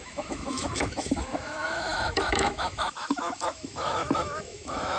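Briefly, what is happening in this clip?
Chickens clucking in short, pitched calls.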